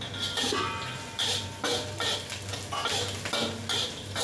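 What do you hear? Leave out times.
Metal spatula scraping and clanking against a wok while onions, garlic and curry leaves are stir-fried.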